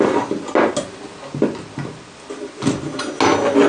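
Thin sheet-steel chassis bracket of a cassette deck being worked loose by hand, clinking and rattling against the deck's metal parts, with several sharp clicks.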